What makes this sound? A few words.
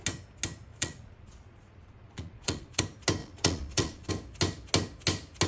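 hammer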